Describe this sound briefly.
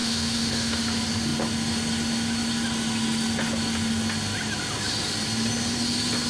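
Self-serve car wash high-pressure wand spraying water over a car, a steady hiss over a low hum.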